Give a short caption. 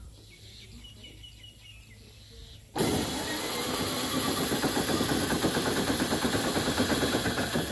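Rolls-Royce Merlin V12 of a vintage hydroplane running through its short open exhaust stacks during a cold-start warm-up. Its level swells and drops back several times.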